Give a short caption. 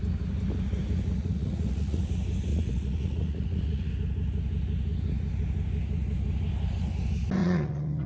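Duramax diesel pickup engine running with a steady low rumble.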